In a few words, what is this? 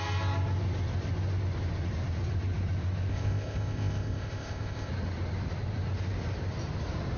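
freight train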